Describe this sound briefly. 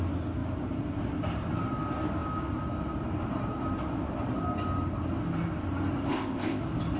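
Demolition excavator working: its diesel engine runs steadily under load with a low hum and a dense rumble.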